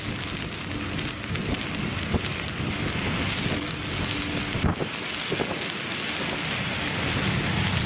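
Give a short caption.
Strong wind buffeting the microphone and rain, with an Airbus A319's jet engines running as it rolls out along the runway after landing.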